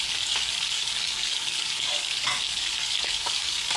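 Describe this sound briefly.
Blackened fish fillets frying in butter and oil in a very hot cast-iron skillet: a steady sizzle with scattered pops and spatters.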